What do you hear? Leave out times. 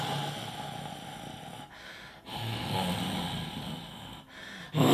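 A man's vocal impression of a displacer beast: two long, rough, noisy growls.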